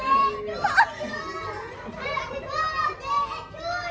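Toddlers playing: high-pitched young children's voices calling and babbling in short bursts, with a brief loud peak about a second in.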